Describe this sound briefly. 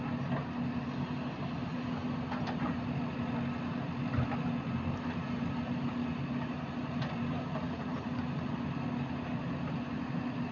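JCB 3DX Super backhoe loader's diesel engine running steadily as the backhoe arm digs, with a few knocks from the bucket and arm.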